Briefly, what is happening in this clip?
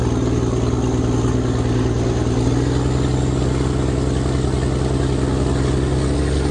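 A boat's engine running steadily, heard from on board.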